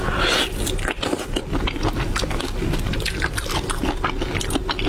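Close-miked crackling, clicking and wet squelching as a raw shrimp marinated in chili sauce is pulled apart and its shell peeled by hand, with fingers working in the sticky sauce.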